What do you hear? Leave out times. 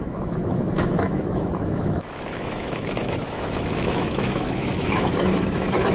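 Street ambience: a steady hum of traffic with a few sharp clicks scattered through it. The background changes abruptly a few times.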